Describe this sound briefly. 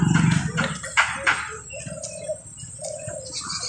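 Doves cooing.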